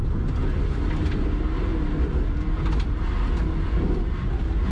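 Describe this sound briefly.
Car engine running hard, its pitch rising and falling as the driver works the throttle, heard from inside the cabin. Tyres are crunching over loose dirt and gravel on a rallycross course, with a constant crackle of grit and stones striking the car.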